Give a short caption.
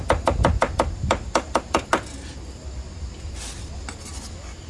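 Large kitchen knife chopping fresh herbs on a wooden cutting board.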